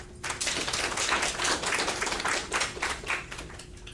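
Small audience applauding: a quick, dense patter of hand claps that starts about half a second in and thins out near the end.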